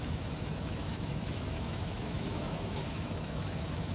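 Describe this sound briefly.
Lamb chops sizzling steadily on a hot flat-top griddle, a dense, even, rain-like hiss.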